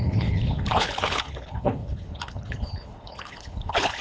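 A hooked carp splashing at the surface beside the landing net as it is played in, in several short splashes over a steady low rumble.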